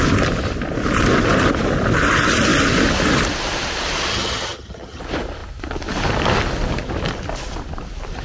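A knock at the very start, then a large plastic sheet rustling and crackling as it is unrolled and dragged over grass, loudest from about two to three seconds in.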